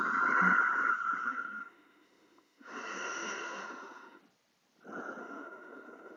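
A person's slow, audible breathing during a held child's pose in yoga: three long breaths, each lasting about one and a half to two seconds, with short pauses between them.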